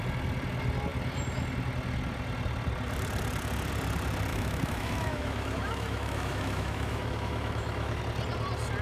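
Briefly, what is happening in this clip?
John Deere tractor's diesel engine running steadily while pulling a grain drill, heard from the operator's seat.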